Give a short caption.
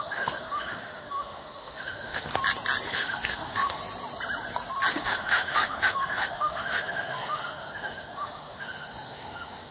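Night ambience by a pond: a steady high-pitched insect drone with scattered short animal calls.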